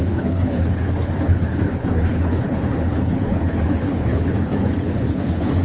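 Amusement park ride running with a steady, loud low rumble and rattle.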